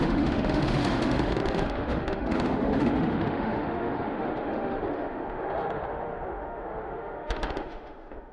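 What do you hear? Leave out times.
Starship SN9 crashing on its landing pad and exploding.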